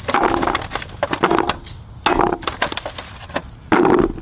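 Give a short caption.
Raw carrots and chunks of potato, green pepper and onion dropped by hand into an empty aluminium pot, a run of sharp clatters and knocks against the metal.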